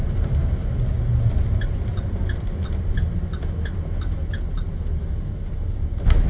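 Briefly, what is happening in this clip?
School bus engine running with a steady low rumble in the cab as the bus drives along, with a few sharp knocks and rattles.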